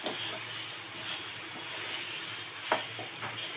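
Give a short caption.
A spatula stirring chicken pieces through a thick yogurt-and-pepper masala in a pan, scraping and knocking against the pan several times at irregular intervals. A steady low sizzle of the chicken frying on a low flame runs underneath.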